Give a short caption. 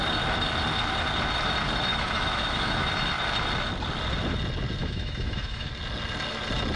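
Steady rumbling wind and water noise aboard a racing sailboat under way.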